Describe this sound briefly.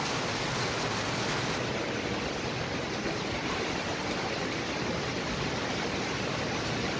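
Heavy rain pouring down onto a corrugated metal roof, a steady rushing hiss, with runoff streaming off the roof edge.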